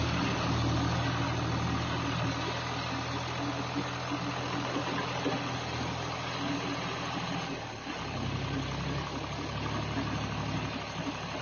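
John Deere 5104 tractor's three-cylinder diesel engine running steadily under load as it pulls a rotavator through wet mud. The engine sound dips briefly about two-thirds of the way through.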